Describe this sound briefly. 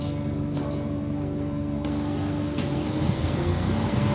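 Interior of an Alexander Dennis Enviro400H hybrid double-decker bus: the hybrid drive whines with a steady tone over road rumble.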